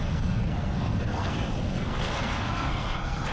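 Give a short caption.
Jet airliner's engines passing, a heavy rumble with a high whine.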